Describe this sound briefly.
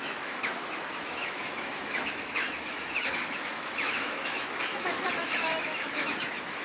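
A large flock of crow-like birds calling overhead.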